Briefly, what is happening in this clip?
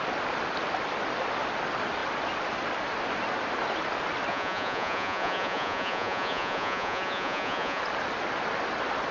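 Mountain creek flowing: a steady rush of water with faint, brief splashes over it.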